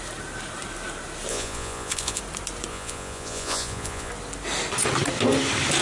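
Wood fire burning under a large cooking pot: a low steady background with a few faint crackling pops. Near the end come several loud sharp knocks.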